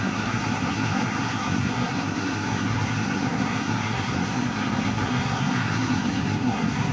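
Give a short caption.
Heavy diesel engine of a crane truck running steadily.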